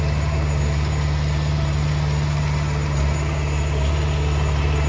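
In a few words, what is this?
bulldozer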